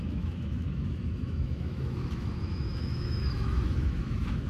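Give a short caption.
Street traffic: a steady low rumble of vehicles running past.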